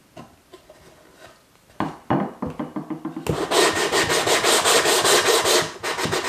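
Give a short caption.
A chisel paring a plywood box corner, with a few short scraping cuts.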